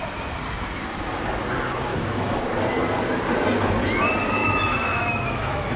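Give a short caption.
A roller coaster train rolling on steel track, a low rumble that grows louder as it approaches.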